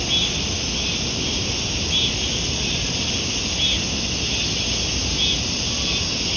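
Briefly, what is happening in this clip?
Summer insect chorus.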